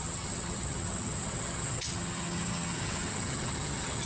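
A steady high insect trill goes on over a low rumble of passing road traffic, which swells in the middle. There is a single sharp click about two seconds in.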